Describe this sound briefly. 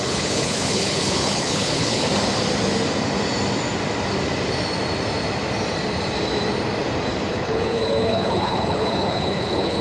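E5 series Shinkansen train running along an underground station platform: a steady, echoing rumble of wheels and running gear.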